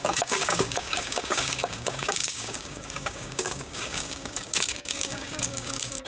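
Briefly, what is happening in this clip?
Cleaver chopping lemongrass on a wooden board.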